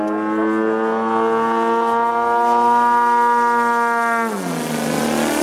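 Engine and propeller of a 37% scale Ultimate RC aerobatic plane in flight. The note climbs slowly, then drops sharply about four and a half seconds in.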